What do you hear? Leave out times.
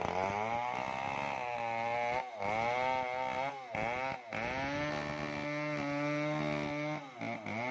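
New West 070 two-stroke chainsaw with a 36-inch bar cutting through coconut palm wood lengthwise, the engine's pitch climbing and sagging again and again as the chain loads into the cut and eases off.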